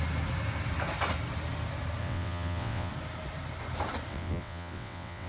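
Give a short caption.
Nagara 300 series single-car diesel railcar running away along the line.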